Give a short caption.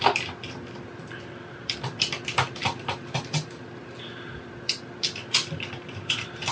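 Light, irregular clicks and ticks of a precision screwdriver backing small screws out of a plastic toy tablet's circuit board, with small taps of the tool and fingers on the plastic frame.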